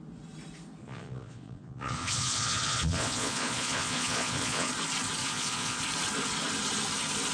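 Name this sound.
kitchen tap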